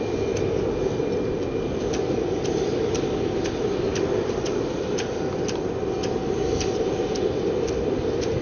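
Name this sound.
jet engine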